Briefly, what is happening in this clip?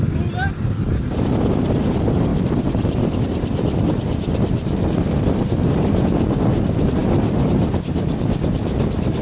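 Strong wind blowing across the microphone: a loud, steady rush with heavy low rumble, changing character a few times.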